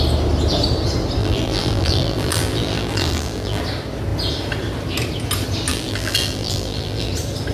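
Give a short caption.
Irregular light metallic clicks and clinks of hand tools on the valve adjusters of a Mitsubishi 8DC11 V8 diesel engine as the valve clearance is set.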